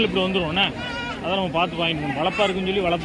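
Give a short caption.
People talking, with a goat bleating among the voices.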